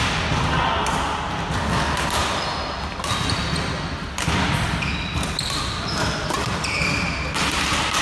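Badminton rally: sharp racket strikes on the shuttlecock about once a second, with short high shoe squeaks on the wooden court floor, over a steady low hall rumble.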